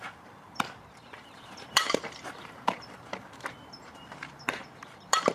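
Sharp knocks of a softball fielding drill: the ball being hit and smacking into leather gloves, several times, the loudest about one and a half seconds in, with footsteps on the infield dirt.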